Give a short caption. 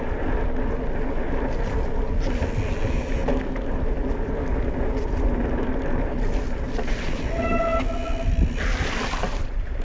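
Mountain bike riding along a dirt track: a steady rumble of tyres rolling over packed dirt and sand, with wind on the microphone.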